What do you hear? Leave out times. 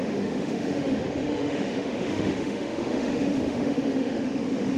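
Electric locomotive 111ED approaches and passes.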